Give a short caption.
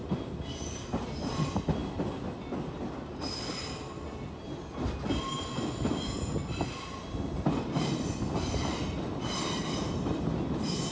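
JR 115 series electric train heard from inside the carriage, rolling through station trackwork with a steady rumble and the clatter of its wheels over rail joints.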